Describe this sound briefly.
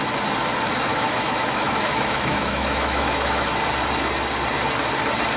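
Grizzly horizontal metal-cutting band saw running, its blade cutting through a cast engine accessory bracket with a steady, high-pitched rasp.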